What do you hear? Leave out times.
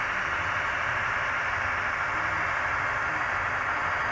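Model train rolling along the track toward the microphone: a steady hissing running noise of wheels and motors that slowly grows louder.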